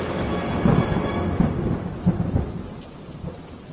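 Thunderstorm: thunder cracking and rumbling over steady rain, with sharp claps about a second in and again around a second and a half and two and a half seconds in, then dying down near the end.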